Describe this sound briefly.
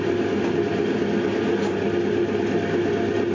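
A steady mechanical drone, like an engine or motor running at a constant speed, with a low hum and a few held tones.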